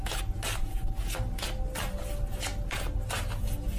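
Tarot cards being shuffled by hand: a quick, irregular run of soft card clicks and flutters.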